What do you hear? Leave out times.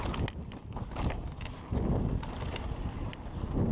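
Mountain bike ridden along a dirt trail: tyres rumbling over the ground and the bike rattling over bumps, with wind on the microphone.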